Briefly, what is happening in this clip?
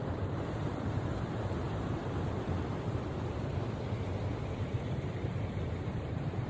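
Mountain stream rushing over rocks in small cascades: a steady rush of running water.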